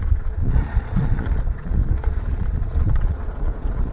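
Wind rumbling on the microphone of a moving bicycle, with tyres crunching and the bike rattling over fresh loose gravel.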